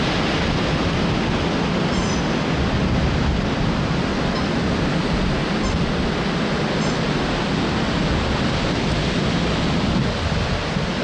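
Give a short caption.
Gusty storm wind rushing steadily through the leaves of mango and papaya trees, with wind buffeting the microphone.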